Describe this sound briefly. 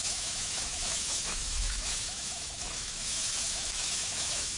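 Dry wheat stalks rustling and crackling as they are cut and gathered by hand, in many irregular crisp strokes, over a low uneven rumble.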